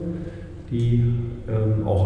Amtshaus Pelkum, Hamm, Germany - Ilsemarie von Scheven talks local history in situ
Wir besuchen das Amtshaus Pelkum mit der ehemaligen Stadtarchivarin Ilsemarie von Scheven. Die 93-jährige führt uns entlang ihrer Erinnerungen durch das Gebäude. Treppenhaus und Flure wecken Erinnerungen; die meisten Räume weniger; Eine Reise entlang Frau von Schevens Erinnerungen in eine Zeit, als hier im Haus das Archiv der neuen kreisfreien Stadt Hamm untergebracht war bzw. unter den achtsamen Händen von zwei, Zitat von Scheven, „50-jährigen Seiteneinsteigerinnen ohne Fachausbildung“ wieder entstand; buchstäblich wie ein Phoenix aus der Asche. Ein „Ersatzarchive für die Stadt aufzubauen“ lautete der Auftrag der Frauen. Das Archiv der Stadt war in den Bomben des Zweiten Weltkriegs mit dem Stadthaus verbrannt; als einziges in Westfalen, wie Frau von Scheven betont.
Wo die Erinnerung uns verlässt, erkunden wir, was im Gebäude jetzt so alles zu finden ist. Der Bürgeramtsleiter selbst, Herr Filthaut gewährt uns Zutritt und begleitet uns.
Nordrhein-Westfalen, Deutschland, 4 November 2014